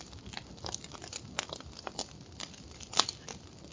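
Wood fire crackling, with faint irregular snaps and pops and one louder pop a little after three seconds in.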